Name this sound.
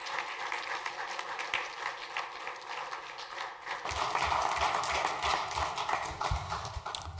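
applause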